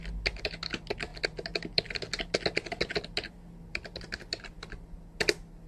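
Computer keyboard typing: a fast run of keystrokes for about three and a half seconds as a long password goes in, then a few slower key presses and one louder keystroke near the end.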